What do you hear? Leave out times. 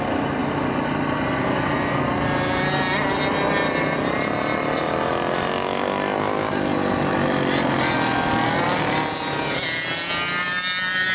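Several small two-stroke engines of Go-Ped gas scooters racing, their buzz rising and falling in pitch as they rev through the corners.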